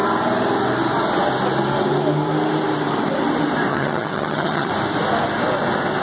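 Diesel engine of a Crown Supercoach school bus running with a steady low drone, its pitch holding for a moment about two seconds in.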